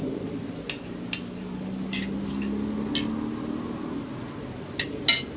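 A handful of light clinks of cutlery against plates and a metal pot during a meal, the loudest near the end, over a low steady background rumble with a faint hum in the middle.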